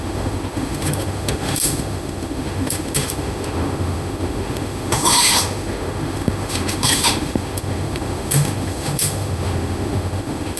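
Light clinks and scrapes of a utensil against dishes as ground spice powder is emptied into a ceramic bowl. A few scattered clicks, the sharpest about one and a half seconds in, and a brief scrape near the middle.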